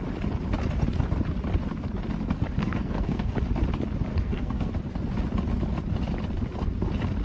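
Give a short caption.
Footsteps crunching on a gravel trail, a run of scattered clicks over a steady low rumble.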